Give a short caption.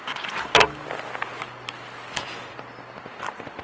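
A few irregular sharp knocks and clicks.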